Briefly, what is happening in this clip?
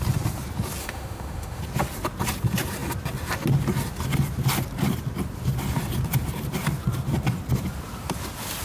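Plastic engine-bay trim cover being handled and clipped into place: a scattered series of clicks, taps and knocks.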